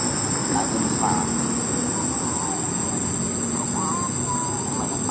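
Insects droning steadily, a constant high-pitched hum, with a few faint short squeaky calls, mostly about three and a half seconds in.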